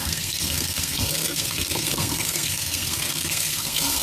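Kitchen faucet running steadily, its stream splashing into a stainless steel sink and over a ceramic filter pod held under it to rinse the pod.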